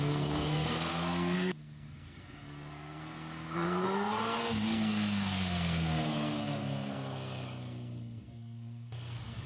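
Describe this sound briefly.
2006 Kawasaki Ninja ZX-10R's inline-four engine revving under acceleration in several short clips joined together, its pitch climbing.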